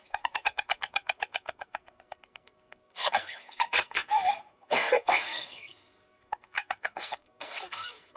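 A young man's voice: a rapid run of high-pitched laughing for about two seconds, then loud coughing and strained cries, his reaction to the harsh aftertaste of ginger jelly.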